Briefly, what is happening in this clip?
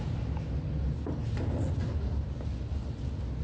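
Handling noise from fishing gear: a few sharp knocks and clicks.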